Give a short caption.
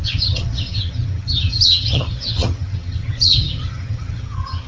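Small birds chirping over and over in quick short notes, with a few sharp clicks and a steady low hum underneath.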